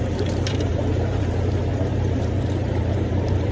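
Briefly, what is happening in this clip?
Steady rush of a fast-flowing river.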